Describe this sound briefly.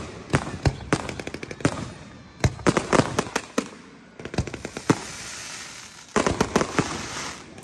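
Fireworks display.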